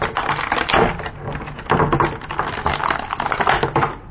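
Clear plastic toy packaging crinkling and crackling as it is handled and worked off a toy egg: a dense run of irregular crackles and snaps, loudest about a second in.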